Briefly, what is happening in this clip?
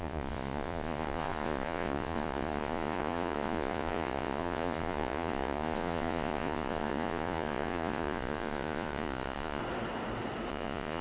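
New York City subway train running fast, a loud dense rumble and rattle of steel wheels on rail that starts abruptly.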